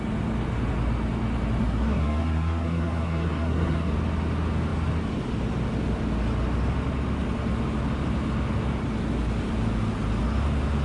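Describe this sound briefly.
Tractor and John Deere 4420 combine running steadily through a cornfield, a low machine drone that steps in pitch several times.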